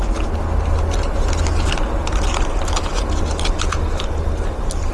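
Small irregular clicks and rustles as a box of RWS Biathlon .22 rimfire ammunition is opened and handled, the cartridges clicking against one another, over a low steady rumble.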